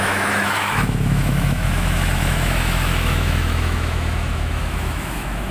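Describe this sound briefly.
Large diesel tour buses passing close by one after another, their engines running low under tyre and road noise, with other traffic behind; the sound swells and falls several times as each bus goes past.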